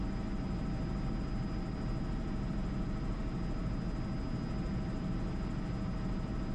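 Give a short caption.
Helicopter in flight, heard from on board: loud, steady rotor and engine noise with a constant high whine, unchanging throughout.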